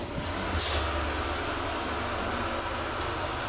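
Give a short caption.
1972 VALMET-Schlieren single-speed traction elevator starting off after a floor button is pressed.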